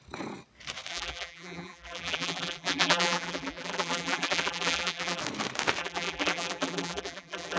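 Tabby cat purring in slow swells, then from about one and a half seconds in making a rapid run of wet sucking clicks as it suckles on a bare forearm.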